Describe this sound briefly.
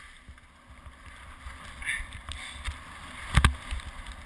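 Skis scraping and hissing over packed, chopped-up snow while wind rumbles on a helmet camera's microphone, the scrape swelling and fading with the turns. A few sharp knocks break in.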